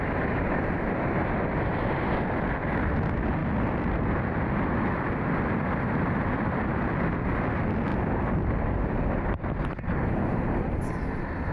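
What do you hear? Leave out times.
Steady rushing wind noise on the microphone of a moving motorbike, mixed with the low sound of its engine and tyres on the road.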